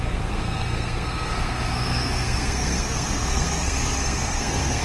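Ford 7.3 Powerstroke V8 turbodiesel heard from inside the cab while driving, a deep steady engine drone under a thin turbo whine. The whine rises in pitch from about two seconds in and then holds high.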